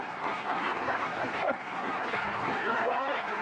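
Studio audience applauding, a dense, steady clatter of clapping with voices calling out over it.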